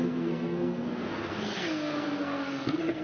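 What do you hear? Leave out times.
Porsche 997 GT3 and GT2 RS flat-six engines at hard throttle as the cars drive past one after another. The engine note rises and falls repeatedly, with sharp breaks at gear changes and lifts, and drops in pitch as each car goes by.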